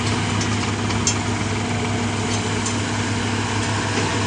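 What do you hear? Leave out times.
Heavy diesel farm machinery, a tractor and a New Holland combine harvester, running with a steady deep engine hum.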